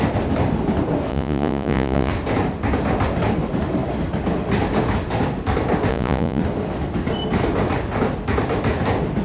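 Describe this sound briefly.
Indian Railways passenger coaches rolling past along the platform, with a steady rumble and a continuous run of wheel clicks as the steel wheels cross the rail joints.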